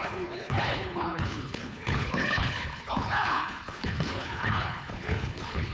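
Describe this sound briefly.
A basketball being dribbled on a hardwood gym floor, repeated bounces in a large hall, mixed with indistinct shouting voices.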